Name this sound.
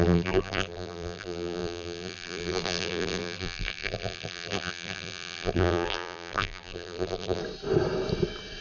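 water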